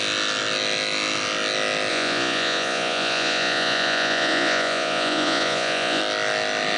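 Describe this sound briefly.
Corded electric dog-grooming clippers running with a steady hum as they shave a dog's coat down close to the skin.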